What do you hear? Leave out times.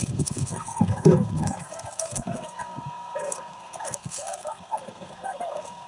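Scattered knocks and rustling from PVC drain pipe being handled and fitted.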